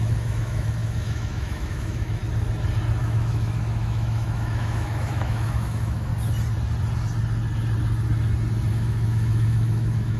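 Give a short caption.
Diesel locomotive engine running with a steady low drone.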